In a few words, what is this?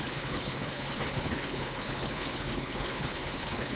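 truck engine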